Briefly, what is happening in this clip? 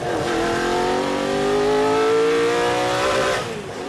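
Sports car engine revving hard as it accelerates.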